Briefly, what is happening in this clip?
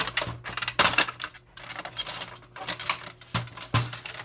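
Screwdriver prying at a plastic printer side panel: irregular clicks, snaps and knocks of plastic on plastic as the panel resists, because it is still held by a screw that was missed.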